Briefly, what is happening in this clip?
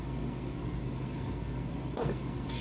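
Someone drinking a smoothie from a plastic blender cup.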